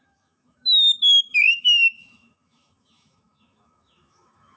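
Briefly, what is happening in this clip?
Oriental magpie-robin singing.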